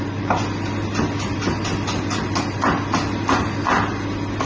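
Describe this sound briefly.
Kitchen knife striking a plastic cutting board as onion is sliced, in irregular knocks, several in quick runs, over a steady low hum.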